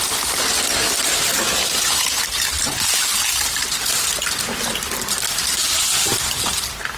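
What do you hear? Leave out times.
Elephant feeding in the rain.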